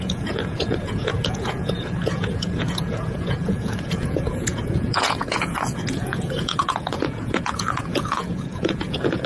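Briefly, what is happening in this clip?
Close-miked chewing of broken baked-clay pot shards.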